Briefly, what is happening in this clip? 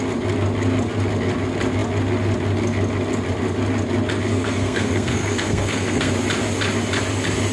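A machine running steadily at a construction site, with a constant low hum and stretches of fast, even ticking.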